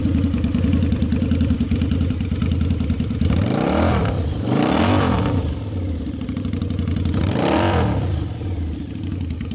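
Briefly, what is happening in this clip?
2007 Harley-Davidson V-Rod Night Rod's liquid-cooled Revolution V-twin idling steadily.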